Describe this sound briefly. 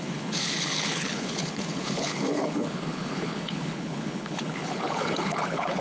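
Kayak paddle strokes in river water: the blades dip and splash.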